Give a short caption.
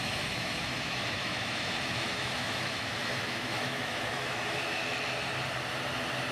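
Twin turboprop engines of an ATR 72-600 airliner running steadily on the runway: a steady low propeller drone with a wide hiss over it.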